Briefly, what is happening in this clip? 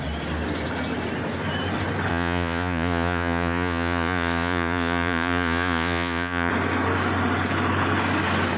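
Heavy bulldozer diesel engine running steadily under working load.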